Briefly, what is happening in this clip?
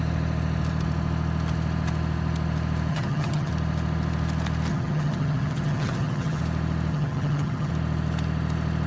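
New Holland 480 tractor engine running steadily at raised throttle, driving the hydraulics that tip a loaded manure trailer.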